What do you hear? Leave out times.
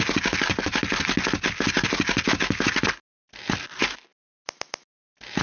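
Small plastic Lego pieces clicking.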